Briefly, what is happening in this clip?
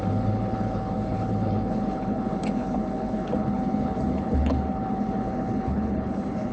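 Small metal lathe running with a nickel rod held in a collet.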